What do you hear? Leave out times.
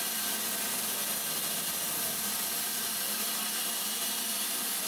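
Steady hiss of steam from an LMS Black 5 steam locomotive at a standstill.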